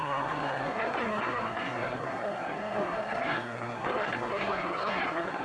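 JCB 3 backhoe loader digging: its engine runs steadily under a hydraulic whine that rises and falls. Several clanks and knocks from the arm and bucket come about half a second in and again between three and four seconds in.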